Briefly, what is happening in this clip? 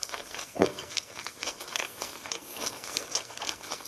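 A person chewing a big, overstuffed lettuce-wrap mouthful of rice and side dishes close to the microphone: an irregular run of small wet clicks and crunches.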